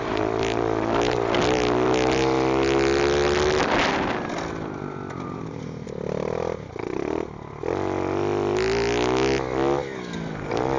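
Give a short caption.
Pit bike's small four-stroke single-cylinder engine with an FMF exhaust, revving up hard along the straights and backing off into the corners, over and over.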